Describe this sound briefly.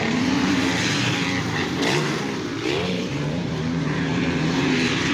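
Several motocross bikes on the track, their engines revving up and down in pitch over and over as riders accelerate and shift, under a steady rush of engine and wind noise.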